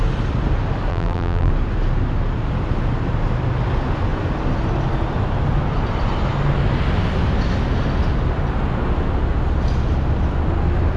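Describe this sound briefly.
Steady road traffic noise: a continuous low vehicle rumble with a noisy hiss above it and no single distinct event.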